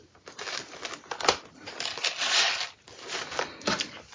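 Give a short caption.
Cut plastic binder rings being worked out of the punched holes of a thick stack of paper pages.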